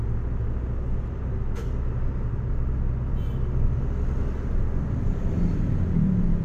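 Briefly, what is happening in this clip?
Truck engine running while driving in town traffic, heard from inside the cab.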